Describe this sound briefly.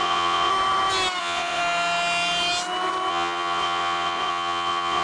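Nu-Tool bench planer running with a loud steady whine.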